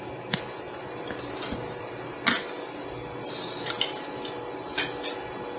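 Light scattered clicks and taps, about half a dozen, from a soldering iron and solder wire being handled at a circuit board's connector pins, over a faint steady electrical hum.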